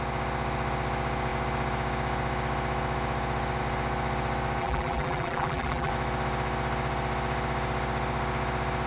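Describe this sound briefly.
An engine idling steadily: a constant drone with no change in speed or pitch.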